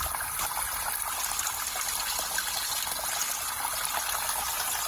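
Water trickling and dripping off a mossy rock ledge into a shallow pool: a steady, even splashing.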